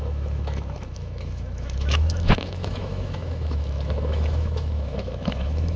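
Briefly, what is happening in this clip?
Off-road 4x4's engine running at low crawling speed, its rumble swelling and easing as the throttle comes on and off, with crunches and knocks from the tyres and body over the rough trail.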